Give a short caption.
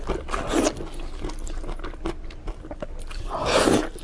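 Close-up wet eating sounds of a person biting, chewing and sucking on saucy braised pork skin and fat, with many short mouth clicks and smacks.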